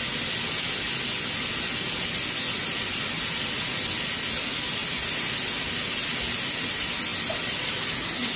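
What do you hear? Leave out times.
Kitchen faucet running steadily into a bucket, an even hiss of water.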